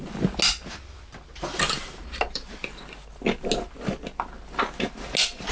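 A soft-sided canvas cooler being handled on a table: a scattering of sharp clicks and knocks with short rustling scrapes of its stiff shell, the loudest click about half a second in.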